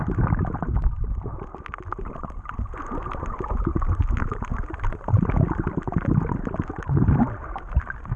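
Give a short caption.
Water sloshing and gurgling against an underwater camera as the snorkeler swims, heard muffled, in irregular low surges, with a faint steady high-pitched whine.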